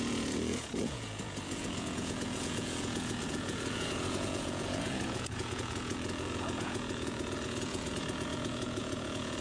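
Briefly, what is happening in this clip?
Dirt bike engine running while riding off-road, revving up and dropping back again and again.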